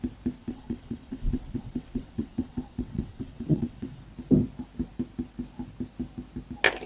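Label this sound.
coloured pencil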